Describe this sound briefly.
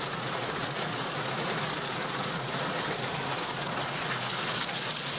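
Hail pelting a car's roof, bonnet and windscreen, heard from inside the cabin.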